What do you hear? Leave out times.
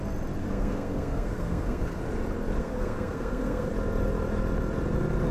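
Motorcycle engine running under way.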